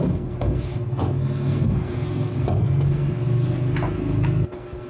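PVC ceiling panel being pushed and fitted into place overhead: a series of sharp plastic knocks and rubbing as the panel is worked into its slot. A steady low hum runs underneath and cuts off suddenly near the end.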